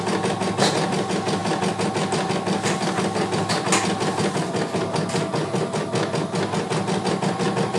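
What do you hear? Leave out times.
CNY E900 computerized embroidery machine stitching a design.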